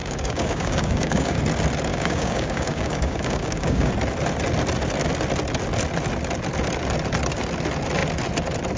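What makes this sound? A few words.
vehicle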